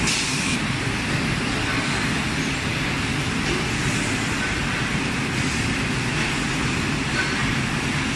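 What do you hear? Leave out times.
Hydraulic bar and pipe bending machine running steadily, its hydraulic power unit giving a continuous noise while it bends threaded bolt rod.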